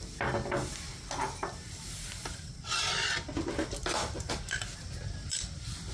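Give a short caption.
Cookware and utensils being handled as food is served.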